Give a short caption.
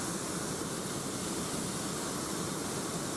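Hot air balloon's propane burner firing.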